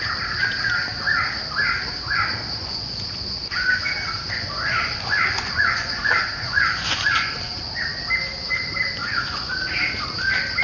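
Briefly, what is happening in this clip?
Forest ambience: a steady high-pitched insect drone, with birds calling and chattering almost continuously. Behind them comes the light tapping of a knife chopping vegetables on a wooden chopping block.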